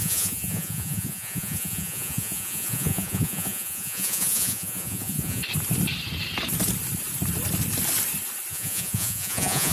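Mountain bike riding a rough, dry dirt trail: tyres rumbling and crunching over loose ground, with a continuous rattle of the bike and a steady rush of wind across the microphone.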